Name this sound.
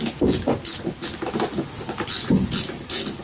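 screwdriver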